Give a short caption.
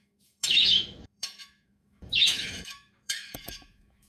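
A metal spoon scraping grated carrot off a ceramic plate into a glass bowl: a dozen or so short, irregular scrapes and clinks.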